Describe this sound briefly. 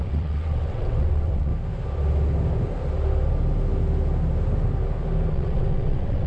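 Party boat's engines running steadily underway, a constant hum, with wind gusting on the microphone.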